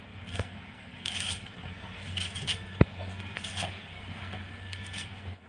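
Metal vegetable peeler scraping the skin off a raw potato in short, uneven strokes, with a sharp click about two and a half seconds in.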